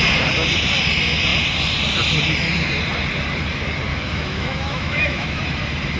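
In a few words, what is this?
motor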